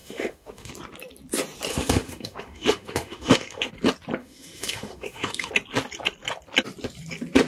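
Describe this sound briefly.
Crispy fried chicken being bitten and chewed, crunching in quick irregular crackles with wet mouth and smacking sounds.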